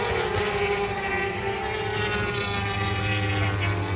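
Superbike race motorcycles running at high revs down the track straight, their engine note falling slowly in pitch as they pass.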